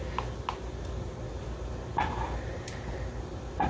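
Silicone spatula stirring a thick milk-and-cream mixture in a glass measuring cup, knocking against the glass now and then: a few soft clicks, the loudest about two seconds in and another near the end.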